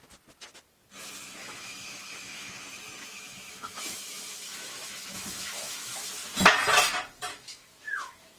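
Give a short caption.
Metal parts of a CVT driven clutch clanking and clinking as it is taken apart by hand.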